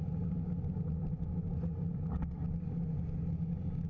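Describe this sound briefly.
Steady low rumble of wind buffeting a bike-mounted camera's microphone while riding, with road traffic running alongside.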